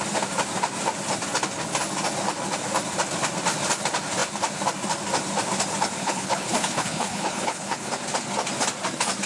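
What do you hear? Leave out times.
Ty2 steam locomotive, a 2-10-0 of the German class 52 type, running at speed and heard from on the locomotive: a steady rhythmic clatter and rumble of wheels and running gear on the rails.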